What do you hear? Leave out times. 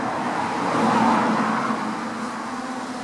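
Passing road traffic.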